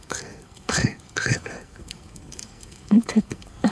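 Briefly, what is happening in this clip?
Whispered speech in short, breathy phrases broken by brief pauses, with small mouth clicks.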